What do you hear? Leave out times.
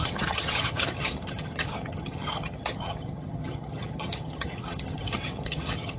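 Crunchy snack being bitten and chewed close to the microphone.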